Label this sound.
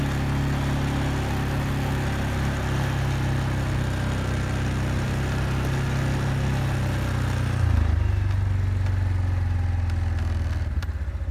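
ATV engine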